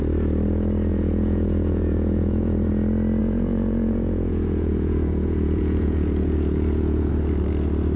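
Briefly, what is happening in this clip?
CFMoto 450S ATV engine running under way at a fairly steady speed, its pitch rising and falling a little with the throttle a few times.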